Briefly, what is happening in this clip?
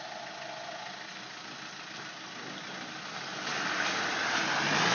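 Land Rover Defender engine idling steadily for a long stretch.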